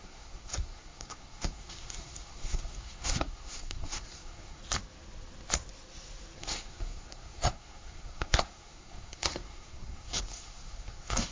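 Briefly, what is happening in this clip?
Slime being worked by hand close to the microphone.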